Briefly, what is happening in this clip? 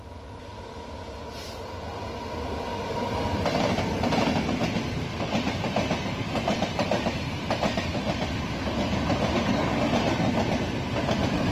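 Indian Railways passenger express hauled by a WAP-7 electric locomotive running through a station without stopping, at a restricted speed.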